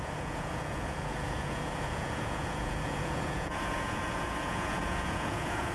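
Steady machine hum over an even background noise.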